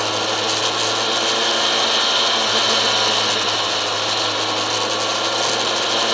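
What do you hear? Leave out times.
Kawasaki ZX-10R's inline-four engine running steadily under wind noise, heard from a camera mounted on the bike.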